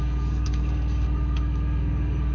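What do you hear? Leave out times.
Semi truck's diesel engine idling: a steady low drone, heard from inside the cab.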